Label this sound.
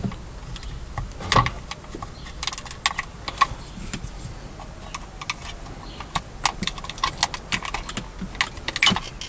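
plastic clicks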